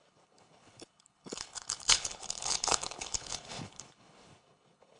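Foil wrapper of a Topps F1 Chrome trading-card pack crinkling and tearing as the pack is opened and the cards are pulled out, for about two and a half seconds starting just under one and a half seconds in.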